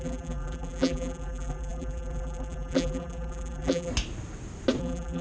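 Six sharp clicks, mostly about a second apart, with one longer gap between the second and third.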